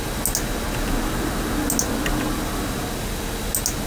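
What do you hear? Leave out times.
Computer mouse and keyboard clicks: a few sharp clicks, several in quick pairs, over a steady hiss.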